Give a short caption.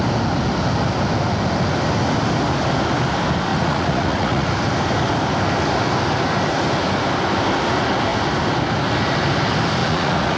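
Boeing 727-200's three Pratt & Whitney JT8D turbofan engines at takeoff power as the jet lifts off and climbs away: a steady, loud rushing jet noise.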